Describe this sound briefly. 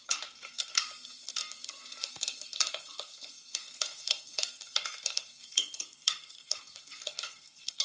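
A spoon scraping and clicking against an open pressure cooker as peanuts, dried red chillies, mustard seeds and curry leaves are stirred and fried in hot oil, with a sizzle under the irregular scrapes. This is the tempering stage, the peanuts being roasted in the oil.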